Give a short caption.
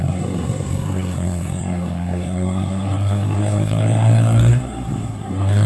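New Holland tractor's diesel engine hauling a heavily loaded sugarcane trolley, running steadily under load and growing louder as it approaches.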